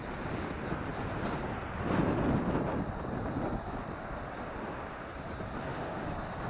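Wind rushing over the microphone of a camera carried on a moving bicycle, a steady noise that swells briefly about two seconds in.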